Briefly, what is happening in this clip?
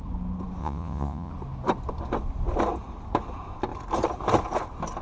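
Small objects being handled and rummaged through: clicks, knocks, rustles and scrapes of jewelry and boxed items being picked over and moved about.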